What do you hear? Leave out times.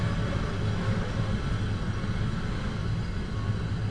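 SU42 diesel locomotive running with a steady low rumble as the train rolls slowly along, with wheels on the rails, heard from inside the cab.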